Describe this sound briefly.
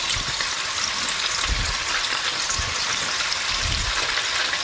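Pork-loin rolls with bell pepper sizzling in hot oil and butter in a frying pan as they are laid in. The sizzle is a steady hiss, with a soft low thump now and then.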